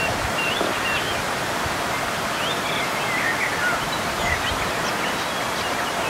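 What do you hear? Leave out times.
Outdoor evening ambience: scattered short bird chirps and whistled calls over a steady rustling hiss. A few dull low thumps stand out.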